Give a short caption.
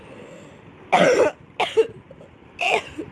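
A girl coughing in a fit.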